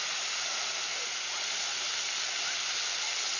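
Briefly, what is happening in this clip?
Fountain water jets spraying and falling back into a shallow pool: a steady, loud hiss of rushing and splashing water.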